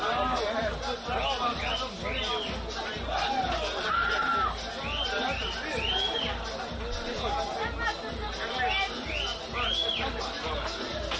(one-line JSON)
{"title": "2 carroça. portugal-spain border (A.Mainenti)", "latitude": "40.61", "longitude": "-6.84", "altitude": "767", "timezone": "Europe/Berlin"}